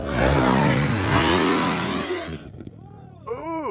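Dirt bike engine revving hard close by, its pitch rising and falling, then dropping away about two and a half seconds in.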